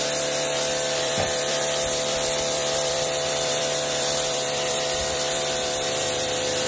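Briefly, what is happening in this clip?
Ryobi electric pressure washer running steadily: the pump motor hums under the hiss of the high-pressure water jet blasting grime off a concrete floor.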